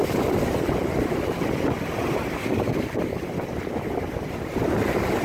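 Surf breaking and washing up the beach in rough, choppy sea, with strong gusty wind buffeting the microphone in a low, uneven rumble.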